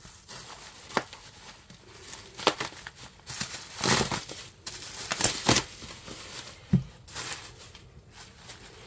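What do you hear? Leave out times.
Plastic bubble wrap crinkling and rustling as it is pulled, torn and bunched by hand, in irregular bursts.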